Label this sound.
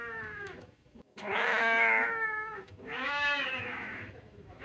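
cat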